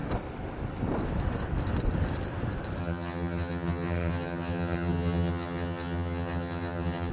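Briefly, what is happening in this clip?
Motorcycle engine running steadily at cruising speed, with wind noise on the microphone and road rumble.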